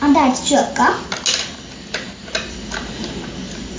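A few hard plastic clicks and taps from handling the battery cover on the underside of a toy RC car, the sharpest about one and a half seconds in. A voice is heard briefly in the first second.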